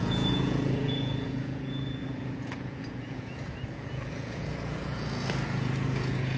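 Motor vehicle engine running steadily at low revs. A short high-pitched beep repeats about every three-quarters of a second during the first two seconds.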